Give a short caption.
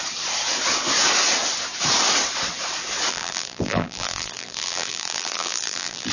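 Kittens scuffling and pouncing close to the microphone.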